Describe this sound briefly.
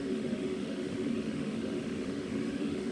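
A steady, unchanging low mechanical drone with a constant hum, like a running kitchen appliance.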